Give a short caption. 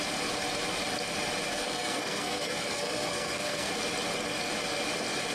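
Kuppet twin-tub portable washer's wash tub agitating a load of towels and a rug in water: a steady motor hum with churning water.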